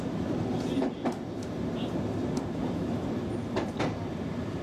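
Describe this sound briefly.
Railway noise heard in the cab of a stopped electric train: a steady low hum with train clatter.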